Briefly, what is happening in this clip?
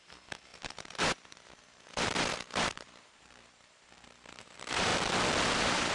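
Steady faint hiss broken by crackling bursts of static: several short clusters.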